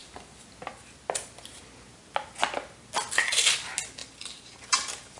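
Small plastic dipping-sauce cup being handled and its peel-off lid pulled open: scattered clicks and crinkling plastic, with a longer crackling peel a little past the middle.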